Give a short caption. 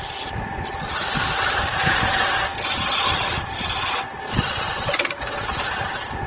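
Woodturning lathe running with a steady hum while a hand-held turning tool cuts into the spinning wooden workpiece: a rough, scraping hiss of wood being shaved, breaking off briefly many times as the tool eases off the cut.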